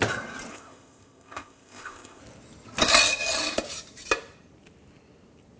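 Utensils knocking and clinking against dishes and a pot as soup is served into a small bowl: a single knock, then a louder run of clinks and scraping that ends in a sharp click.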